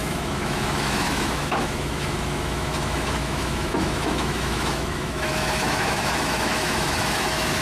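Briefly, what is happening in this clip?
Hitachi crawler excavator's diesel engine running, louder for long stretches as it works under load driving onto a lowboy trailer, with a few sharp knocks.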